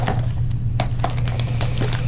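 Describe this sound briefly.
Plastic shrink-wrap being torn and crinkled off a trading-card booster box: irregular crackling and rustling with a few louder crackles, over a low steady hum.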